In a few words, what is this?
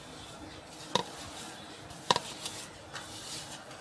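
pots and pans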